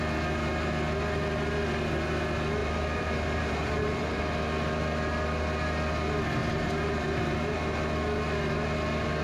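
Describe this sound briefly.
John Deere 1025R compact tractor's three-cylinder diesel engine running steadily while pulling a subsoiler.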